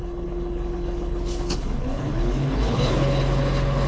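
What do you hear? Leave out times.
New Holland Boomer 55 tractor's engine running steadily heard from inside the cab.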